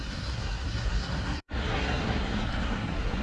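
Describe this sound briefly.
Snowmobile engine running at riding speed under a steady rush of wind.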